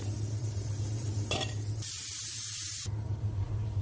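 Kitchen sounds while rotis are rolled and cooked on a tawa: a steady low hum with a faint hiss and a click about one and a half seconds in. About two seconds in comes a second of loud hissing, like sizzling, that starts and stops abruptly.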